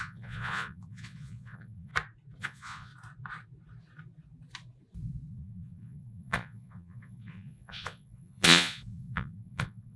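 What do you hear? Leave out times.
Small magnetic balls snapping and clicking together as they are placed, irregular sharp clicks, some single and some in quick clusters. A steady low hum runs underneath.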